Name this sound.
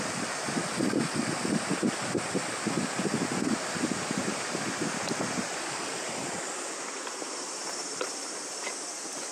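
wind noise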